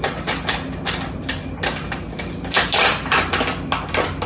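A teaspoon scooping curing salt, scraping and clicking against a clear plastic container in an irregular string of light clicks and scrapes, busiest about three seconds in.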